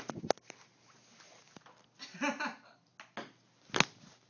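Table tennis ball struck back and forth: sharp clicks of the ball on paddles and table, a quick cluster at first, then a few more with the loudest near the end. A brief voice sound in the middle.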